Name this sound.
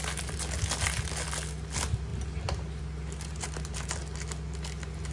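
plastic wrap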